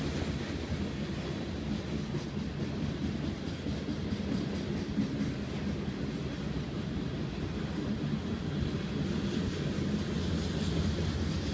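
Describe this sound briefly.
Freight train cars rolling past at a steady speed: a continuous, even noise of wheels on the rails.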